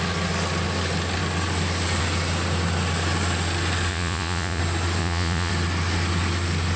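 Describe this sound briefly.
The M4 High Speed Tractor's engine running steadily as the tracked vehicle drives over sandy ground.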